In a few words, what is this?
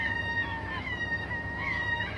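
gull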